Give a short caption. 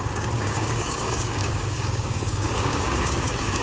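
Water poured from a bucket into a plastic watering can.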